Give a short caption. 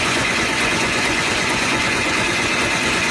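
Multi-needle embroidery machine running steadily at a fast stitch rate, its needle bar hammering through black vinyl appliqué on a terry towel with an even mechanical chatter and a steady whine.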